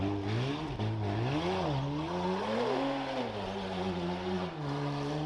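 SUV race truck's engine revving up and down several times as it is driven over dirt mounds on a rough-truck course, then holding a steadier pitch near the end.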